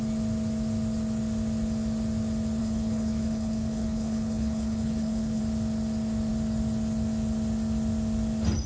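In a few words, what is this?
machine hum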